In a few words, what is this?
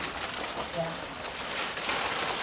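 tissue paper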